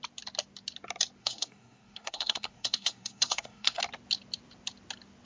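Typing on a computer keyboard: irregular runs of keystrokes, with a brief pause about one and a half seconds in.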